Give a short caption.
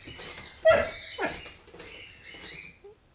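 Doberman puppy giving short play barks.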